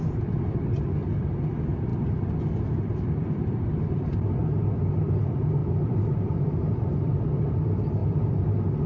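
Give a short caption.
Airbus A350-1000 cabin noise in flight: a steady low rushing drone of airflow and engines heard from an economy window seat.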